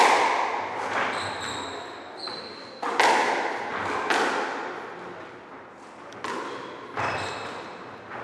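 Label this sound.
squash ball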